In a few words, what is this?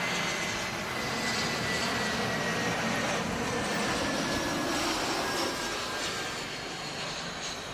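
jet engine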